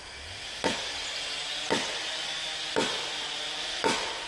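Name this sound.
axe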